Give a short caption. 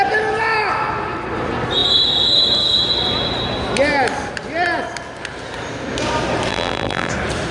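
Shouting from the sidelines of a wrestling match in a gym.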